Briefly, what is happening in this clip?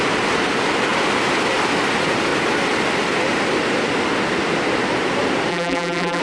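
Breaking ocean surf: a steady, loud wash of waves crashing, from heavy hurricane-driven swell.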